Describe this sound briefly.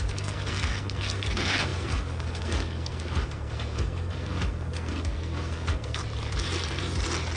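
Cap'n Crunch cereal in milk being chewed and crunched mouthful after mouthful, an irregular crackling crunch over a steady low hum.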